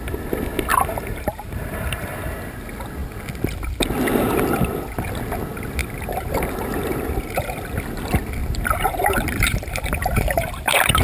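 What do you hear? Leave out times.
Muffled water sound heard through an underwater camera housing.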